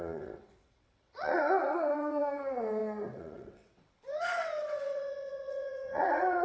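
Alaskan Malamute howling: a few long, drawn-out howls that slide down in pitch at the end, with short breaks between, while a girl howls along with it.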